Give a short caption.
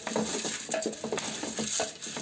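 Wooden spoon stirring beans and meat in an aluminium pressure-cooker pot, knocking and scraping against the metal many times, with a light sizzle of the food sautéing.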